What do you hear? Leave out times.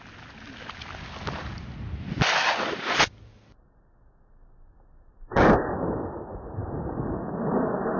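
Rifle fire from a 7.62 mm FN FAL.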